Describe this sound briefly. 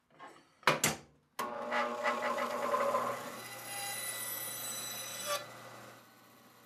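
Table saw running and cutting thermally modified ash, in several long stretches broken by short gaps.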